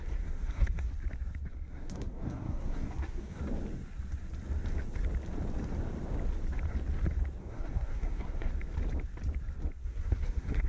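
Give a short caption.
Wind buffeting a helmet-mounted camera's microphone, over the rattle and knocks of a mountain bike and its tyres rolling on a dirt trail during a fast descent. Short clatters come thick and irregular as the bike runs over roots and bumps.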